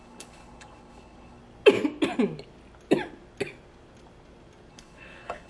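Close-miked eating sounds from a mouthful of barbecue beans: a loud throaty vocal sound a little past halfway into the first half, then a few wet mouth clicks and smacks, with a short hissy breath near the end.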